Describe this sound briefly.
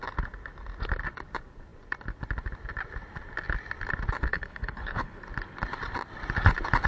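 Skis sliding and scraping over hard-packed piste snow as a steady hiss, broken by many sharp clicks and knocks.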